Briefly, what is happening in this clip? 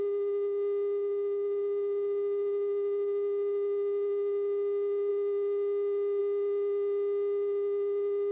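Steady 420 Hz television test tone, the single unchanging pitch that accompanies the color bars at a station's sign-off, with faint overtones.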